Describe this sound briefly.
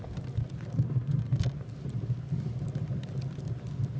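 Wooden sled runners sliding over packed snow while a reindeer pulls the sled, a steady low rumbling scrape with scattered light clicks and crunches.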